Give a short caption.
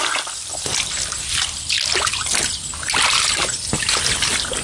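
Bare feet squelching and sucking in and out of deep wet mud, with sloshing muddy water, in irregular wet slaps and bursts.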